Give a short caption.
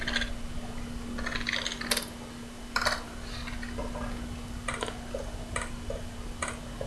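Scattered, irregular clicks of a computer mouse and keyboard, over a steady electrical hum.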